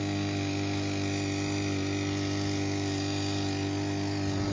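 Homemade outboard motor built from a 50cc grass-trimmer engine running at a steady speed, pushing an inflatable boat.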